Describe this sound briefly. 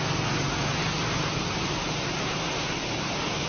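Water jetting from a burst large water main and raining down as spray, a steady rush of noise with no break.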